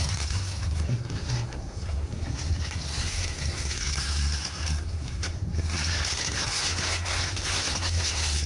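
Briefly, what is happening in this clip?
Protective masking being peeled off a Lexan (polycarbonate) window pane, giving an irregular run of crackling and tearing over a steady low hum.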